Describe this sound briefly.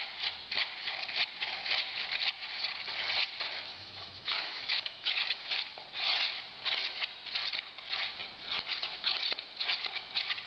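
Geopolymer cement powder and liquid hardener being stirred by hand with a spatula in a plastic cup: quick, continuous scraping and clicking strokes against the cup, with a few brief pauses. This is the binder being worked toward a fluid resin.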